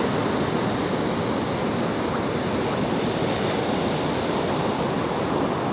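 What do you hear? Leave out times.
Steady rush of ocean surf breaking on a beach, mixed with wind.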